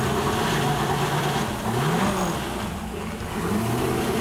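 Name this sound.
boat engine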